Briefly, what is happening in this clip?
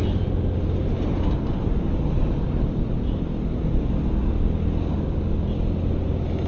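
Motor scooter riding along a road: steady engine and road noise with a low rumble, other traffic around it.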